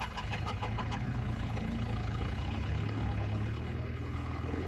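Modified off-road Jeep's engine running steadily at idle, a low, even hum. Over it, for the first second or two, comes a rapid pulsing tone, about eight pulses a second, that then fades away.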